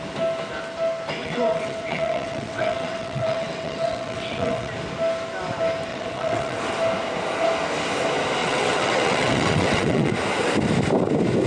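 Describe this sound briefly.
Seibu 6000 series electric train with SiC-VVVF inverter running into the station and braking, its cars rushing past close by. The motor-inverter whine falls slowly in pitch as it slows, over a steady high tone.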